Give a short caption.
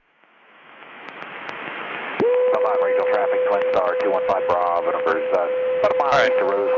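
Aviation radio traffic heard through the aircraft's audio feed, thin-sounding and clipped at the top.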